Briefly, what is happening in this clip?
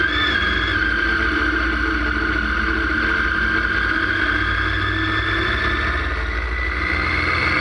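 Motorcycle engine running under way, its pitch rising and falling with the throttle.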